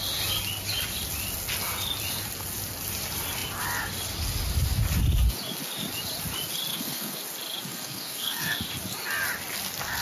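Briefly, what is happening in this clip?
Outdoor ambience: birds chirping and insects over a steady high hiss.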